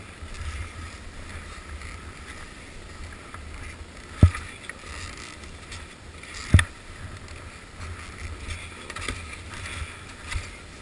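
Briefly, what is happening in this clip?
Skis sliding and turning through snow, heard through a body-worn GoPro, with a steady low rumble and scattered sharp knocks.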